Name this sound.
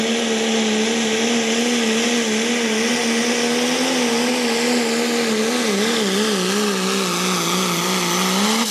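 diesel engine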